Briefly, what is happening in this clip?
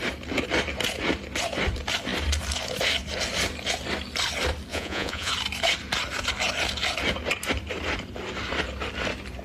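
Soft freezer frost being scraped and crunched.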